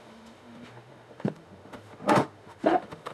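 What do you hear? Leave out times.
Cardboard boxes of a hockey card box handled on a table: scraping and sliding of cardboard with many short, sharp knocks and taps as the boxes are lifted, turned and set down.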